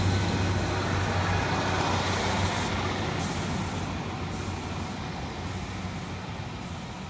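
Diesel multiple unit's underfloor diesel engine running with a steady low hum under broad mechanical noise, slowly growing quieter. The sound drops away sharply just before the end.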